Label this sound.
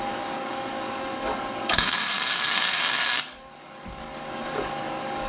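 MIG welder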